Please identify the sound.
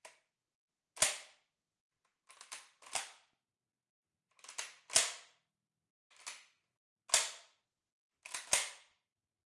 Shotgun Rifle Magazine Clip Movement
Auto, Automatic, Clip, Explosion, Gunshot, Magazine, Movement, Pistol, Rifle, Shotgun, army, gun, military, shoot, shot, war, warfare, weapon